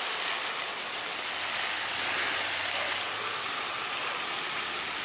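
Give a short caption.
Water spraying onto sugarcane mulch and plants as a vegetable bed is watered: a continuous rain-like hiss that swells and fades in loudness.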